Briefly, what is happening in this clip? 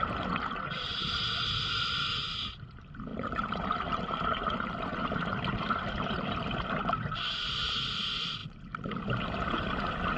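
Diver breathing through an open-circuit scuba regulator underwater.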